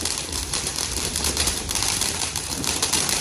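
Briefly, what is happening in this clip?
A ground firework fountain burning in the street, giving a continuous dense crackle of sparks over a hiss.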